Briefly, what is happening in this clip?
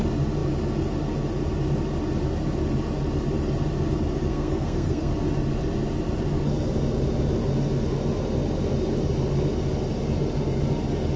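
Kitchen cooking sounds: a steady hum under a rushing hiss.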